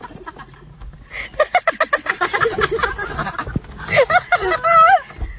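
A person laughing hard in a quick run of short bursts, then a high-pitched, wavering squeal of laughter near the end.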